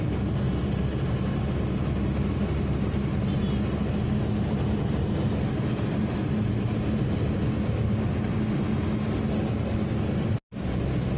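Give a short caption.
Steady engine hum and road noise inside a car cruising at constant speed on a highway.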